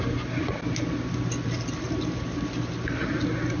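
Seasoning being shaken from a plastic shaker bottle into a blender jar: a few faint taps and patter, over a faint steady hum.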